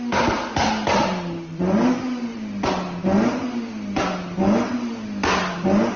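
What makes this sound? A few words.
car exhaust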